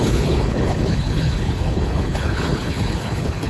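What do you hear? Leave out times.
Empty coal hopper cars of a CSX freight train rolling past close by: a loud, steady rumble of steel wheels on the rails, with a faint high wheel squeal running through it.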